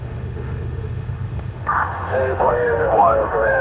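A low, steady drone of idling fire apparatus engines. About two seconds in, a fireground radio voice cuts in abruptly, thin and tinny through a handheld radio speaker.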